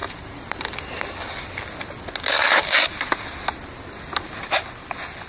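Rustling and scattered light clicks of a motocross chest protector being pulled over the head and settled onto the shoulders. A louder scraping rustle comes about two and a half seconds in.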